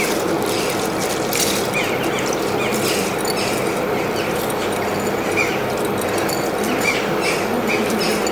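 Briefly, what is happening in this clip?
Pot of meat stock at a rolling boil, bubbling steadily with small recurring pops. Soaked basmati rice is pushed in from a glass bowl, adding scattered soft patters as it drops into the liquid.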